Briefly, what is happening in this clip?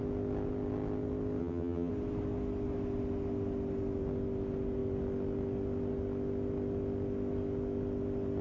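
Ducati Scrambler's air-cooled L-twin engine running at a steady freeway cruise, a constant drone with wind rush.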